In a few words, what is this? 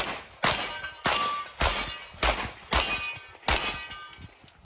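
gunshot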